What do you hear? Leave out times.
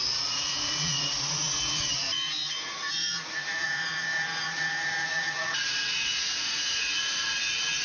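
Corded angle grinder grinding the steel mower deck, its motor whine dipping and recovering as the disc bites into the metal. The deck is being ground down around a crack to prepare it for welding.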